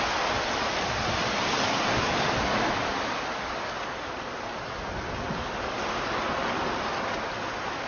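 Ocean water washing and sloshing in a steady rush that swells and eases over a few seconds.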